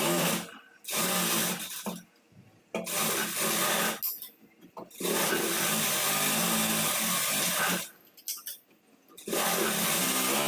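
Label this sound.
sewing machine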